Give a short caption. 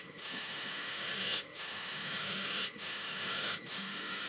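Turning tool cutting into a spinning wood blank on a lathe, a dense scraping and tearing of shavings that comes in short, repeated strokes with frequent abrupt breaks. A faint steady hum runs underneath.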